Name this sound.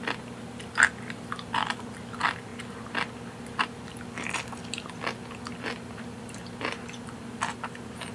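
chewing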